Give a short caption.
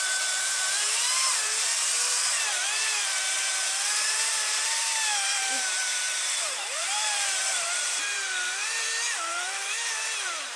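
Parkside battery chainsaw's electric motor whining as it cuts into a tree trunk, its pitch dipping and wavering under load.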